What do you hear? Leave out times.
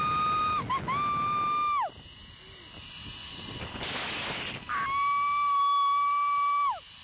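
Zip line trolley's pulleys whining along the cable.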